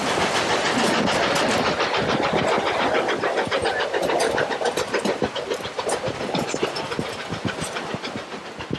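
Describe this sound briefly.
Narrow-gauge passenger train rolling along the track, heard from an open-sided car.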